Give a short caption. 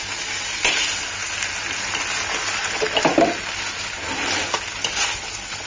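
Rice vermicelli with squid and tomato sizzling in a hot wok as it is stir-fried.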